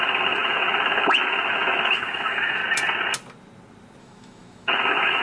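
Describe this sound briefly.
Ten-Tec Jupiter 538 HF transceiver's receiver audio on the 20-metre band in upper sideband as its main dial is tuned: a steady hiss of band noise, with several whistles sweeping down and up in pitch as the dial passes signals.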